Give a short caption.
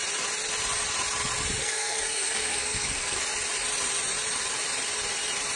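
End mill spinning in a power-driven spindle and cutting a notch into the edge of a metal disc: a steady motor whine over the hiss of cutting.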